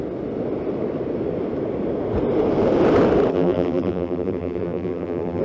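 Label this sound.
ocean surf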